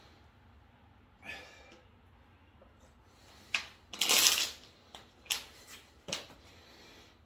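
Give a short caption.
Plastic water bottle crackling and clicking in the hand while being drunk from and handled: a few short crinkles.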